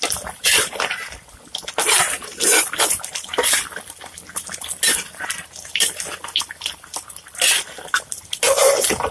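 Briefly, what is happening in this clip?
Metal spoon stirring chicken curry in a cast metal pan, giving faint, irregular clinks and scrapes against the pan.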